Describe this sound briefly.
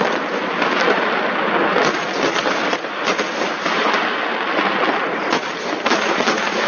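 Fireworks display: a dense, unbroken crackle with frequent sharp bangs of shells bursting.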